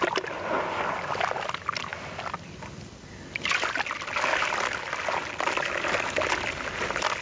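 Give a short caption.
A dry, crumbly lump of sand-cement mix being broken up by hand into a tub of muddy water: grains and clumps shower and patter into the water, with sloshing and splashing as the hands work and stir the water.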